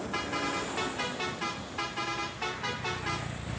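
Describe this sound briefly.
Telolet bus horns playing quick multi-tone tunes.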